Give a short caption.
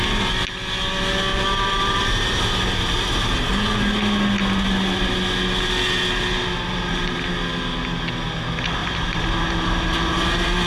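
Mazda Miata race car's four-cylinder engine heard from inside the cabin under hard acceleration on track, its pitch climbing through the gears.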